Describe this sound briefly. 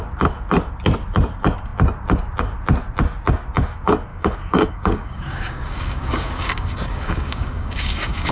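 Husqvarna hatchet chopping into a hickory handle blank, knocking out chunks of wood.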